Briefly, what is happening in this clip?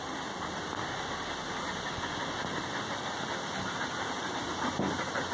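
Two young dogs growling in play as they tussle over a rubber toy on grass, with small scuffling clicks.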